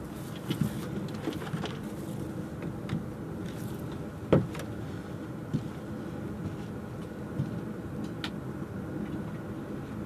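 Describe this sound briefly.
A van being driven, its engine and road noise a steady hum, with a few sharp knocks and rattles scattered through.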